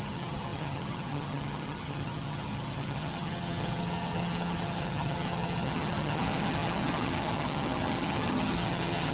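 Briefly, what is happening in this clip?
A 2006 Toyota Tundra's engine and drivetrain running with the rear end jacked up, heard from underneath the truck. The hum is steady and changes pitch a few times.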